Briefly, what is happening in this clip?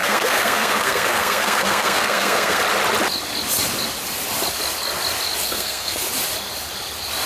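River water rushing steadily.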